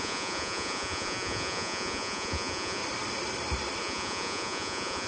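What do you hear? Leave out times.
Portable carpet extractor running steadily, its motor giving a faint high whine over a constant rush of suction as the hand tool draws water out of the carpet.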